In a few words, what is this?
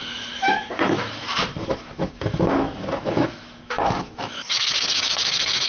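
sandpaper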